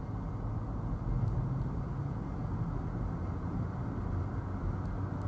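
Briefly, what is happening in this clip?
Car driving through city traffic: steady road and engine rumble.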